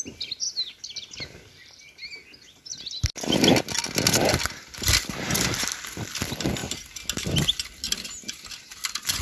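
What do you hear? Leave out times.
Small songbirds chirping with many short, quick calls.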